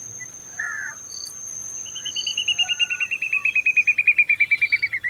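A songbird's fast trill of about nine short notes a second, growing louder and falling slightly in pitch, ending on a rising note. Under it is a steady high insect tone that stops partway through.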